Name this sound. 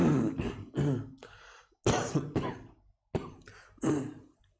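cough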